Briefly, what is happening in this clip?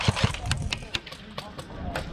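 Airsoft guns firing in rapid full-auto bursts: a fast rattle of shots that starts and stops repeatedly, with several louder bursts among quieter ones.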